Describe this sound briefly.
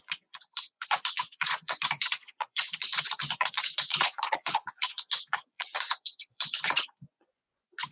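Typing on a computer keyboard.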